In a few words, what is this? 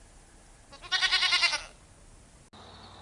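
goat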